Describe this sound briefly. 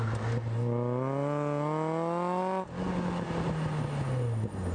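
1990 Mazda Miata's Rotrex-supercharged 1.8 litre four-cylinder, heard mostly as exhaust from a mic at the rear bumper. Its revs climb and drop several times.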